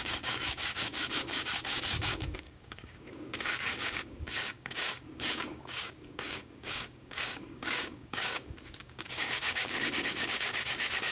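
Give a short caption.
A split turkey feather quill being hand-sanded on a sheet of sandpaper to thin it for arrow fletching.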